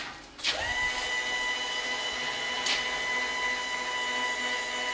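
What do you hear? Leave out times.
A few knocks and clanks of metal being handled.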